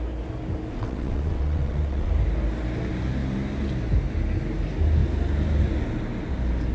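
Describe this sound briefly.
Low, uneven rumble of outdoor background noise that swells and fades, with no clear single event.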